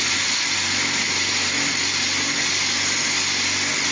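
Vibrator motor on a mobile cinder-block machine running, shaking the steel mould full of concrete mix to compact the blocks: a loud, steady buzzing rattle over a low hum that switches on abruptly.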